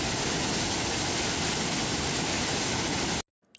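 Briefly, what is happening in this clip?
Waterfall rushing over a rock ledge: a steady, dense roar of falling water.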